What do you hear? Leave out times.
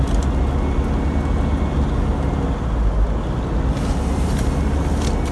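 Steady low rumble of a car's engine and tyres on the road, heard from inside the cabin while driving, with a faint rattle or click now and then.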